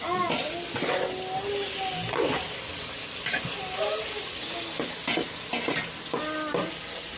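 Meat and onions frying in oil in a steel pot, sizzling steadily while a ladle stirs them, with several sharp knocks of the ladle against the pot at irregular intervals.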